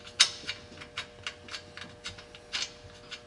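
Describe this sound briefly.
Hand ratchet clicking in quick, even runs as suspension nuts and bolts are run down.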